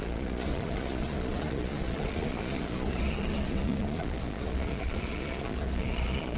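Kone escalator running: a steady mechanical rumble, with a few brief higher tones on top partway through.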